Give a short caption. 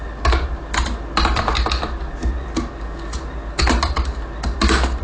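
Typing on a computer keyboard: quick runs of key clicks in uneven bursts, broken by short pauses.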